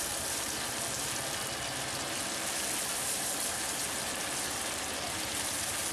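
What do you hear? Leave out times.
Marinated chicken pieces deep-frying in a steel kadai of hot oil.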